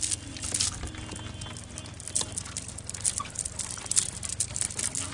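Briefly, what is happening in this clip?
Wet cast net full of snails and weed being handled and picked over by hand on a wooden boat deck: irregular clicks, pats and drips as shells, mesh and water move.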